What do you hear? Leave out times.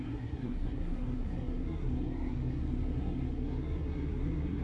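Diesel bus engine and driveline heard from inside the passenger saloon, pulling up through the gears.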